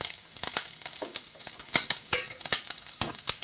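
Strips of dry-cured smoked bacon frying hard in a frying pan: fat sizzling with a steady hiss and many sharp crackling pops as the fat renders out.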